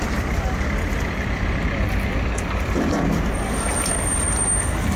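Steady low rumble of a vehicle engine running in street noise. A brief voice sounds about three seconds in, and a thin high tone comes and goes in the second half.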